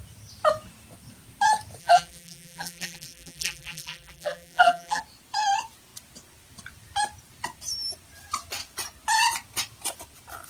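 Puppy giving a string of short whimpering cries, irregularly spaced, with faint clicks between them.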